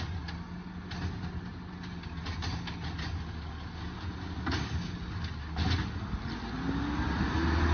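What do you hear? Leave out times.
Engine of a natural-gas McNeilus ZR automated side-loader garbage truck running as the truck rolls up and pulls in to the curb.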